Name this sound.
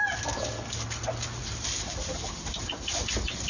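rooster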